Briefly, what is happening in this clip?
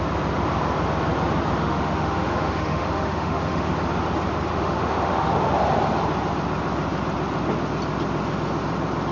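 A narrowboat's inboard diesel engine running steadily at low revs, a low, even throb.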